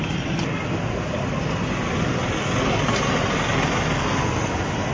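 Steady, even rushing background noise of a street-side food stall; no single sound stands out.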